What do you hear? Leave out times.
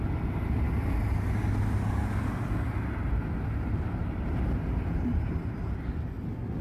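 Steady road and wind noise inside a car cruising at highway speed: a continuous low rumble of tyres and engine with a hiss of air over it.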